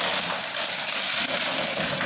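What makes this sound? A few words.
shopping bag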